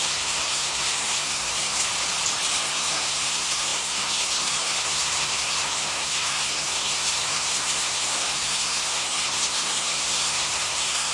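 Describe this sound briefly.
Steady rain falling: an even, continuous hiss with scattered sharper raindrop ticks.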